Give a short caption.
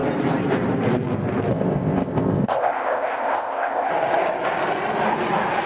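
Loud, continuous jet noise from a formation of four military display jets passing overhead, with a swirling, phasing rush as the sound sweeps. It breaks off sharply at a couple of cuts.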